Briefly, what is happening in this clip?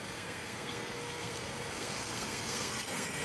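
NJ Transit commuter train of double-deck MultiLevel coaches approaching and passing at speed.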